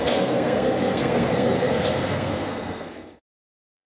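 Class 47 diesel locomotive running through a station, a steady loud engine and rail noise with a few light clicks from the wheels, which cuts off sharply about three and a half seconds in.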